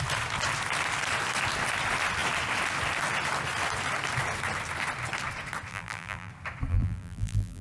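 Audience applauding, dying away about six seconds in. A few low thumps follow near the end as the podium microphone is handled.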